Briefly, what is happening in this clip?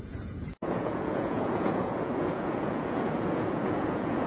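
Steady rushing noise of wind buffeting a phone's microphone.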